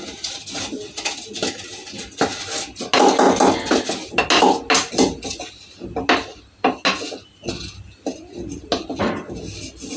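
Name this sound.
dishes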